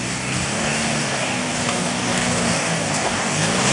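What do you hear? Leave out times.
2008 Toyota Tacoma 4x4 pickup driving on a dirt road.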